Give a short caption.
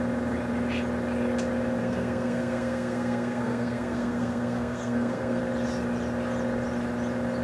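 Large, powerful microwave oven running with a steady electrical hum while it blasts a fluorescent black-light tube.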